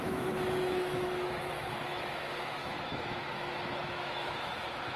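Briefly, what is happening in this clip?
Airbus A380's four Engine Alliance GP7200 turbofans running at low thrust as the airliner rolls slowly along the runway: a steady jet roar with a held whine.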